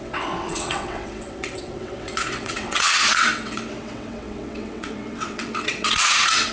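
Arrow T50 heavy-duty manual staple gun firing with sharp, loud snaps: the two loudest come about three seconds apart, with a similar one right at the start. Between them are smaller clicks and rattles as the stapler is handled.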